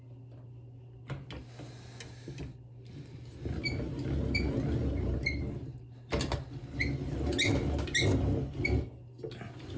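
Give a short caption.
Hand-cranked slip roll rolling sheet metal into a curve for a muffler body: the rollers rumble in several cranked passes, with short high squeaks repeating as they turn. Between passes the sheet clatters and knocks as it is lifted out and re-fed.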